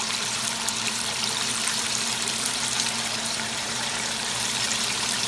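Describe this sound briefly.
Hot oil in a deep pot bubbling and sizzling steadily, with many small crackles, as battered mountain oysters (calf testicles) fry in it.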